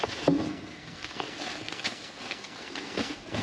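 Plastic trash bags and cardboard boxes rustling and crinkling in irregular crackles as a gloved hand digs through a dumpster's contents.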